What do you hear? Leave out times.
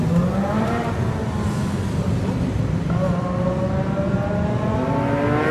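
A large group of motorcycles riding past, their many engines making a continuous rumble.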